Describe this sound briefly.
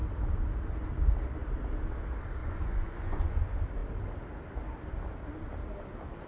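Outdoor city-square ambience: distant voices and traffic over a steady faint hum.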